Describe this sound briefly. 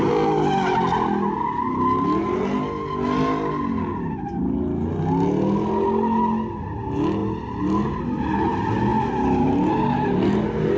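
Pickup truck doing donuts. The engine revs up and down again and again, and the spinning tyres squeal against the pavement.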